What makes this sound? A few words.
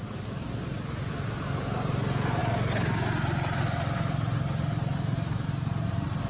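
vehicle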